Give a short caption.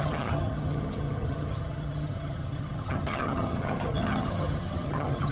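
Tracked hydraulic excavator's diesel engine running steadily under load while the bucket digs into dry, hard soil, with sharp clanks and knocks at irregular intervals as the bucket teeth strike and scrape the ground.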